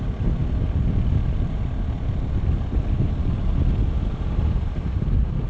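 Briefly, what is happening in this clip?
Hero Xpulse 200 4V's single-cylinder engine running on the move over a gravel road, under a loud, steady, low rumble of wind and tyre noise on the handlebar-mounted camera.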